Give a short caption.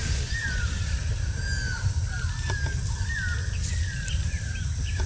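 Small birds calling continuously.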